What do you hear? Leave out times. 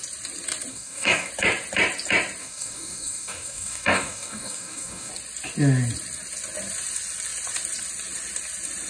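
A chef's knife chopping onion on a wooden cutting board: irregular sharp knocks, some in quick runs of three or four. Under them, the steady sizzle of onions frying in butter and oil in a pan.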